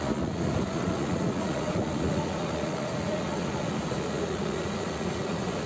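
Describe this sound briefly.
Heavy diesel hydraulic construction machinery running steadily and loudly, with a whine that drifts up and down in pitch.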